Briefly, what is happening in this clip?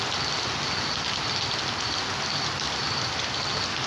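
Steady rain falling, with scattered small drips ticking through it and a faint steady high tone underneath.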